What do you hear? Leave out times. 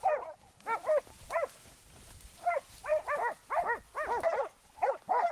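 A pack of hunting hounds baying a wild boar, several dogs barking rapidly and repeatedly in runs of quick barks with short pauses: the sign that the boar is held at bay.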